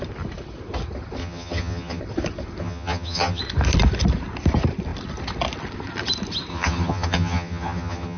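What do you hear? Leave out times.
A knife carving a whole roast duck on a ceramic plate: irregular sharp clicks and knocks as the blade cuts through the crisp skin and bone and taps the plate.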